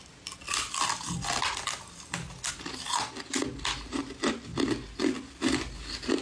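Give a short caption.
Hard white ice being bitten and chewed close to the microphone.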